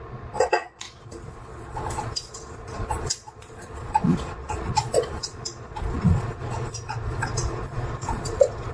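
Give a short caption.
Wire whisk clicking and scraping irregularly against the sides of a stainless steel saucepan as butter is whisked into melted chocolate.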